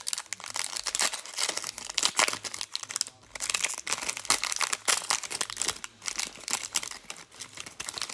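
Plastic foil wrapper of a Panini Prizm football card pack crinkling and crackling as it is torn open and peeled back by hand.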